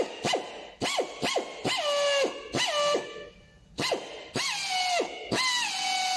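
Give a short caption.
Air drill whining in short trigger bursts, each spinning up and settling on a steady pitch.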